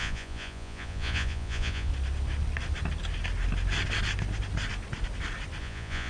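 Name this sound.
car engine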